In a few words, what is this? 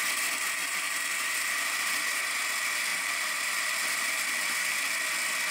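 blender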